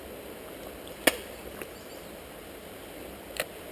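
Two sharp clicks over a steady low hiss: a loud one about a second in and a softer one near the end, with a faint tick between them.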